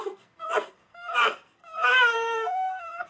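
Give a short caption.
One-month-old baby boy crying.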